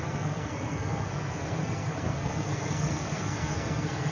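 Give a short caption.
Steady noise of a car's idling engine and air-conditioning blower, heard inside the cabin.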